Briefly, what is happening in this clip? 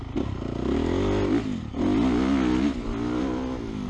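Honda 450 single-cylinder four-stroke motocross engine under race throttle, its pitch climbing and falling again and again as it is revved out and backed off through corners and down the straights. There are short throttle cuts several times along the way.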